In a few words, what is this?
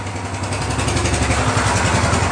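vehicle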